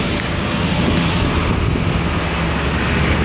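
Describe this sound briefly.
Jet engine noise of a Boeing 787-8 airliner passing low overhead on final approach.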